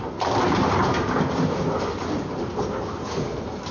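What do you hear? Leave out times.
Tenpin bowling alley din: balls rolling down the lanes and pins clattering on several lanes at once.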